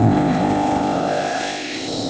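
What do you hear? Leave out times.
Maruyama BC208 brush cutter's small 20cc two-stroke engine running just after starting on the pull.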